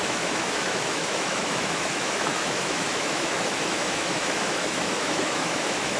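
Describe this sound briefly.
Small waterfall cascading over rocks into a stream pool: a steady, close rush of white water.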